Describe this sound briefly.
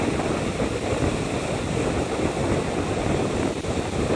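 Ocean surf breaking and washing up the beach in a steady roar, with wind buffeting the microphone.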